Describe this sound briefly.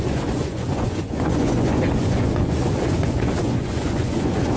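Strong wind gusting against a tent, heard from inside.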